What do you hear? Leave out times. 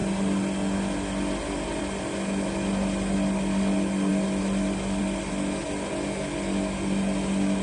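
Three-spindle CNC wood lathe turning three wooden blanks at once, its carriage of cutters shaving the spinning wood: a steady machine hum with a strong low tone under the noise of the cutting.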